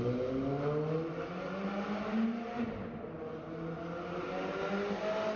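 Straight-piped Ferrari 430 Scuderia V8 accelerating in a tunnel, heard from inside the cabin. The revs climb, drop sharply at an upshift about two and a half seconds in, climb again, and fall away near the end.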